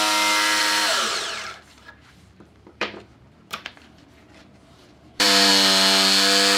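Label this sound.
power tool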